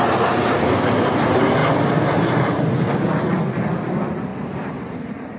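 Su-57 Felon jet fighter flying low overhead, its engines making a loud, howling roar that dies away over the last two seconds as the aircraft passes.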